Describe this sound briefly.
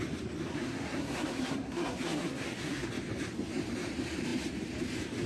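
Freight train of loaded log wagons rolling past, with a steady low rumble and irregular clacks of the wheels over rail joints.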